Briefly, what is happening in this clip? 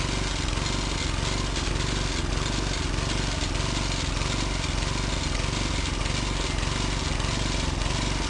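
The 5 hp single-cylinder engine of an MTD Yard Machines front-tine tiller running steadily and loudly, on its first run in ten years after a rebuild.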